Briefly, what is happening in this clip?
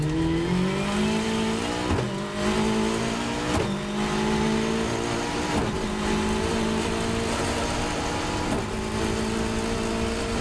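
Caterham 420R's Ford Duratec four-cylinder racing engine heard from on board over wind and road noise, running at high revs.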